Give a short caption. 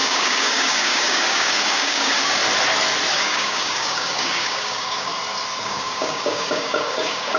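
A 2004 wall-hung Armitage Shanks Melrose toilet being flushed.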